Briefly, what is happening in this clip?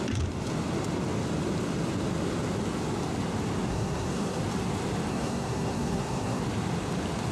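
Steady rushing noise of strong wind ahead of an approaching rainstorm.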